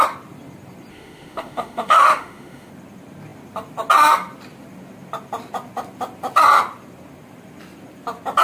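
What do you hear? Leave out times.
Aseel hen cackling: each phrase is a run of short clucks ending in one loud, drawn-out call.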